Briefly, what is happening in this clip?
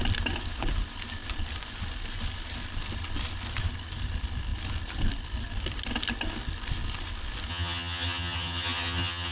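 Mountain bike rolling over a loose dirt track.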